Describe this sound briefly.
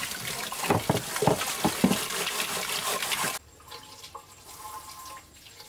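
Water from a tap running into a metal sink basin as a steel frying pan is scrubbed under it, with scraping and clinks of the pan.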